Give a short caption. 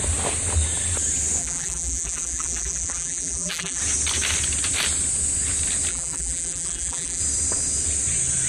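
A steady, high-pitched chorus of insects.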